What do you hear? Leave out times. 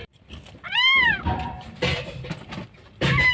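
Newborn kitten mewing.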